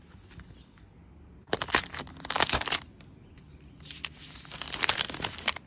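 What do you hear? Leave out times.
Thin plastic wrapper crinkling and rustling as a tablet is slid out of it.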